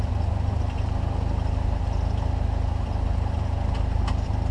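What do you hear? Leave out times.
Cessna 172's piston engine idling as the plane taxis, a steady low drone with a few faint clicks.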